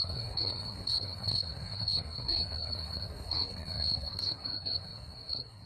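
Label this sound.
insect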